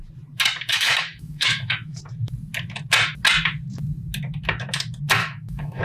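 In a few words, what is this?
magnetic balls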